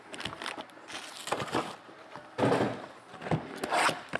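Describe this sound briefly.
Cellophane shrink wrap crinkling and tearing as a 2015-16 Panini Prizm basketball hobby box is unwrapped and opened by hand, in irregular crackling bursts with brief pauses.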